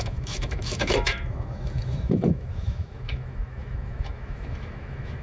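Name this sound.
ratchet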